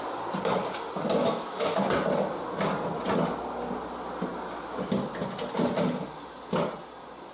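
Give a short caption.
Plastic parts of a concealed toilet cistern's fill valve being handled and fitted back into place by hand: a string of light clicks, knocks and rattles.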